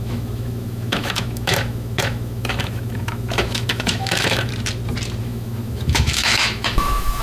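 Irregular small clicks, taps and light rustles of a hand feeling and tapping over a wooden door panel. There is a sharp click about two seconds in and busier clusters of taps around four and six seconds in.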